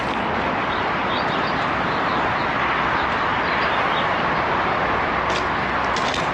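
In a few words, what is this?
footsteps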